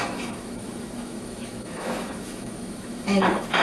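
A ceramic plate knocking against a stone countertop: one sharp clink right at the start and a louder one near the end.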